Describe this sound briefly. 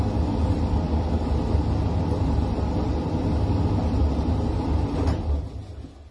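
Hoover tumble dryer running with a steady low hum and a light tick now and then from the turning drum.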